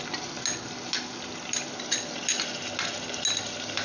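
Steel spoon clinking and scraping against a glass bowl about ten times at an uneven pace, each click ringing briefly, as ginger-garlic paste is knocked out into a pressure cooker. Underneath, onions sizzle faintly in hot oil.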